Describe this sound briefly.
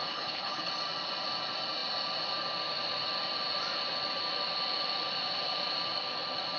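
Hand-held gas torch burning steadily on copper air-conditioner refrigerant tubing: a continuous hiss with a faint steady whine in it, heating a pipe joint to braze a refrigerant leak.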